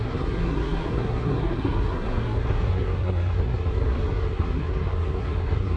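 Honda NC750X parallel-twin motorcycle running steadily under way, with a constant low rumble of engine and wind noise on the rider's microphone.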